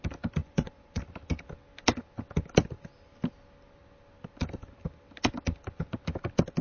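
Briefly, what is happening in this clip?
Typing on a computer keyboard.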